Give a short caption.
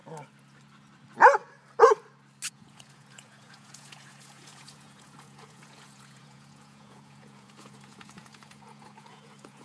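Dogs at play.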